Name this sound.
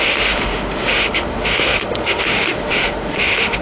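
spirit box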